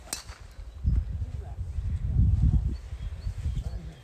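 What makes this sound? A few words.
golf swing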